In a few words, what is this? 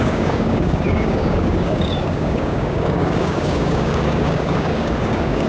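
boat engine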